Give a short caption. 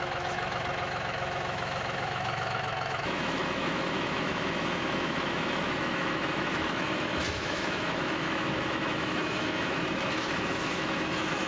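John Deere utility tractor's diesel engine running steadily while the loader and grapple work.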